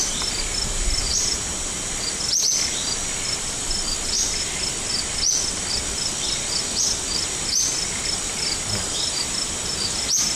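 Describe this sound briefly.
Outdoor insect chorus.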